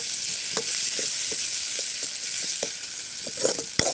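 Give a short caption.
Chopped onions, tomatoes, green chillies and curry leaves sizzling in hot oil in a kadai, with a steel spatula stirring and scraping against the pan. The sizzle swells in several stretches as the food is turned.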